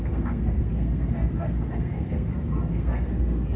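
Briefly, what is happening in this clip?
Steady low rumble of an Airbus A330 airliner cabin in flight, with passengers talking indistinctly in the background.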